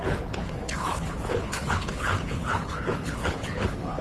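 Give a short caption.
Freezer frost being bitten and chewed: irregular runs of crisp, crackly crunches.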